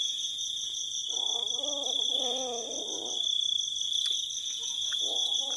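Insects chirring without a break: one high steady trill with a faster pulsing trill above it. Twice, about one and a half seconds in and again near the end, short low wavering vocal sounds rise over them.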